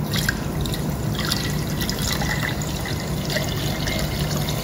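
Water poured in a steady trickle from a glass beaker down a glass funnel into a glass beaker.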